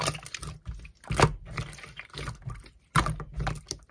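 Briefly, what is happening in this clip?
Clear red slime squeezed, pressed and stretched by hands, giving a dense, irregular run of wet, sticky clicks, pops and squelches, with a couple of brief pauses.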